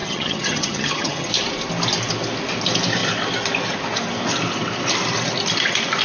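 Tap water running into a stainless steel espresso portafilter basket and splashing into a steel sink, a steady rush with small uneven splashes.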